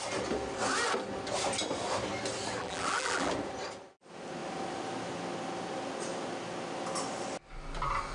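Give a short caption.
Doosan PUMA TW2100M-GL twin-spindle turning center and its gantry loader at work: mechanical clicks and clanks, short rising whirs and a steady hum.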